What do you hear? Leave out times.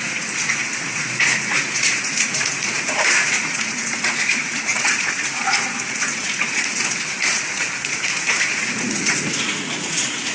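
Hail coming down steadily with rain: a constant hiss with frequent, irregular sharp cracks of hailstones hitting the ground and roofs, sounding like rocks falling on the ground.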